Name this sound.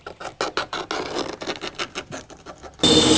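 horn working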